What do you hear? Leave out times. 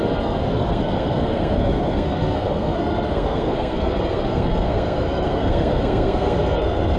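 Ocean swell surging and foaming against a rock ledge: a steady, low rushing noise.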